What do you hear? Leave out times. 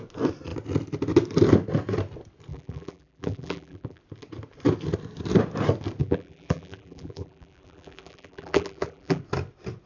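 Packing tape being cut with scissors and torn off a cardboard shipping box while the flaps are pulled open: irregular tearing, scraping and crinkling.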